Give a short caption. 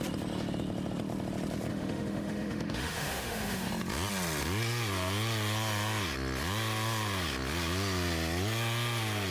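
Two-stroke chainsaw cutting through charred timber beams, its engine pitch rising and falling as the chain bites.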